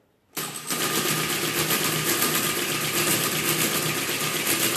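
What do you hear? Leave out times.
Friden ACG electric mechanical calculator running through a division, a rapid, even mechanical clatter of its cycling gears as the carriage shifts.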